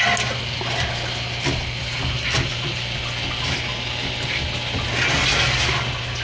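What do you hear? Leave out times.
Water trickling and splashing from a drip feature in a reptile enclosure over a steady low hum.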